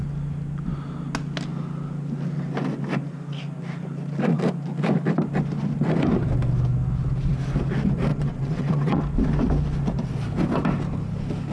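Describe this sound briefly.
A plastic fender liner being worked out of a truck's wheel well by hand: scattered clicks, knocks and rubbing of plastic on metal.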